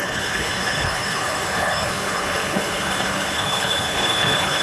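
Large-scale electric RC model Bell 430 helicopter hovering low, its electric drive whining in several steady high tones over the even rush of the rotors, growing slightly louder near the end.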